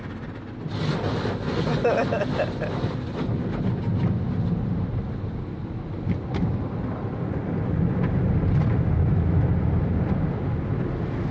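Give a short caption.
Automatic car wash heard from inside the car's cabin: a steady rumbling rush of water spray and cloth washing strips sweeping over the body, with a few sharp knocks.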